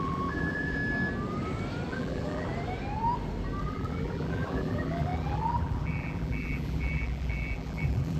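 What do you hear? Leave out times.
A low, steady rumble of street traffic mixed with the jet engines of an airliner climbing out overhead.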